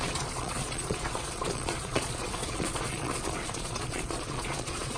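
Thick tomato-and-spice masala bubbling in oil in an aluminium karahi, with scattered small pops as it cooks down.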